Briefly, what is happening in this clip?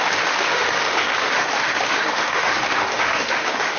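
Audience applauding steadily after a brass band piece.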